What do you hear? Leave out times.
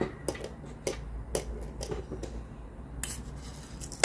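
Small charms clicking and clattering as they are handled and poured between a mini wok and a small wooden storage box. Irregular light clicks.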